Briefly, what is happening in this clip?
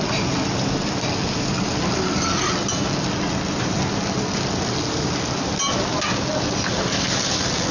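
Pork and chicken sizzling steadily on a hot steel teppanyaki griddle, with a few sharp clicks of metal spatula, fork and knife against the steel plate.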